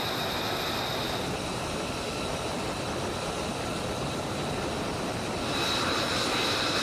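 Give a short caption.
Jet engine running steadily.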